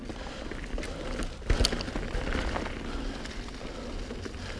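Mountain bike tyres rolling over dry fallen leaves on a dirt trail, a continuous crackling rustle with a low rumble beneath, and a sharp knock about one and a half seconds in as the bike clatters over a bump.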